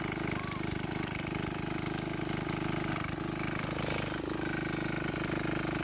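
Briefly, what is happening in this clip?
Small diesel engine of a walk-behind rotary tiller running steadily at working speed while the tines churn soil, with a constant, even engine note.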